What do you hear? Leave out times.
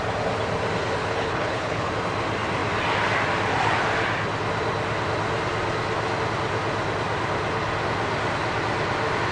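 Scania R500 V8 diesel truck on the move, heard from inside the cab: a steady engine drone under road and wind noise, with a few brief whooshes.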